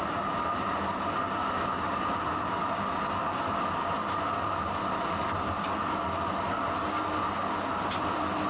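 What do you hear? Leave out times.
Comeng A-class tram running on street track.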